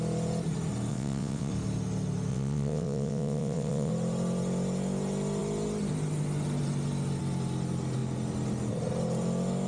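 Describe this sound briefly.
A road vehicle's engine running under way.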